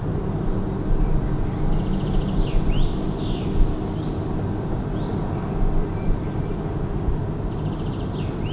Taikos pr., Klaipėda, Lithuania - Soundscape on window